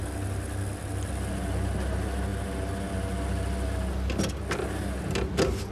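Lobster boat's engine running steadily under a thin whine as a lobster trap is hauled up on its rope. From about four seconds in come a few sharp knocks and splashes as the trap breaks the surface and comes against the side of the boat.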